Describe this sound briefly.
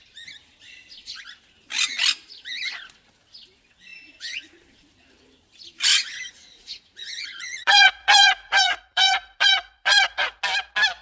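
Budgerigars chirping and chattering.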